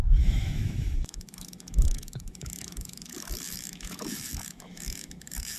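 Spinning fishing reel clicking in a dense, rapid run while a hooked trout is being played. A loud low rumble on the microphone fills the first second, and there is a single thump about two seconds in.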